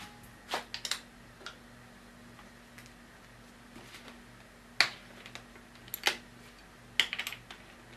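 Small scattered metallic clicks and taps of a hex key and Hepco & Becker hand guard hardware being handled at a motorcycle handlebar end, the sharpest about four and a half seconds in, over a steady low hum.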